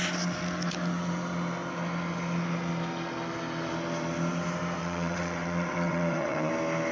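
Engine running steadily at an even pitch, with one sharp click about half a second in.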